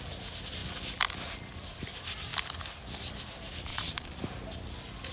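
Gloved hands scooping and turning damp dairy meal on a silver plastic sheet: faint rustling and crunching, with a few sharp crinkles of the sheet.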